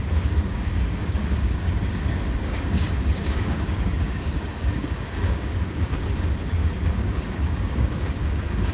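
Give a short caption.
Freight train cars rolling past at close range, a steady heavy rumble of wheels on rail with a couple of sharp clanks.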